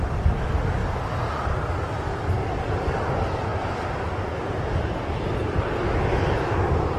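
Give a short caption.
Jet engines of a Boeing 737-800 (CFM56-7B turbofans) heard from outside the airfield as the airliner rolls out on the runway after touchdown.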